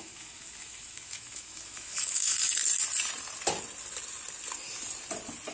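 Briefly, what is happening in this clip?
Rolled flour dough for a paratha laid into a hot, lightly oiled iron pan and smoothed flat by hand.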